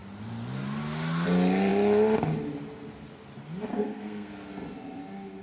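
Porsche 911 GT3's flat-six engine accelerating hard, its note climbing in pitch to a loud peak about two seconds in, then dropping sharply at an upshift. It climbs again briefly with a few sharp cracks about three and a half seconds in, then settles to a steadier, quieter note as the car drives off.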